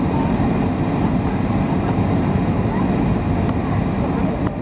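Steady low rumble of a jet airliner taxiing, with engine and air noise heard from inside the passenger cabin.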